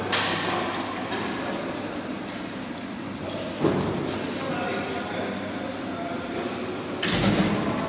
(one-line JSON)
{"title": "Voyer Erdgeschoss, NAWI Salzburg, Austria - Voyer Erdgeschoss", "date": "2012-11-13 10:42:00", "latitude": "47.79", "longitude": "13.06", "altitude": "425", "timezone": "Europe/Vienna"}